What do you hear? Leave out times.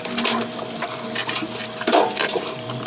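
Scattered light clicks and taps of small repair tools against an opened OnePlus 3T smartphone, while its battery adhesive is worked with isopropyl alcohol. A faint steady hum sits underneath.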